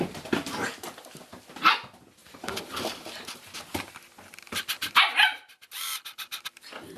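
Magyar agar (Hungarian greyhound) puppies play-fighting: high-pitched barks and yelps, sharpest about one and a half and four and a half seconds in, over scuffling on a wooden floor.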